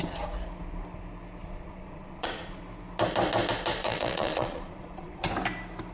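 Metal wire whisk tapped rapidly against the rim of a saucepan to shake off thick custard: a quick run of about ten sharp knocks lasting a second and a half, with a single knock before it and another about a second after as the whisk is set down.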